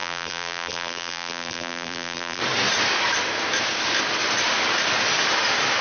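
Loaded coal hopper cars of a freight train rolling past in a steady rumble, with the wheels clicking and clacking irregularly over the track.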